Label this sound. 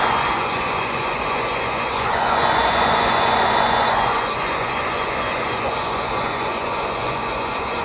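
heat gun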